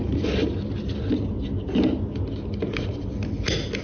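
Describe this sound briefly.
Plastic Lego bricks being handled and pressed together: irregular sharp clicks and snaps with light rubbing and scraping of plastic between them, a few snaps standing out louder.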